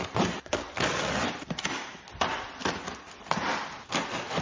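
A cardboard shipping box being cut and pulled open: a blade slitting through the packing tape and cardboard, with an irregular string of sharp scrapes, rips and knocks.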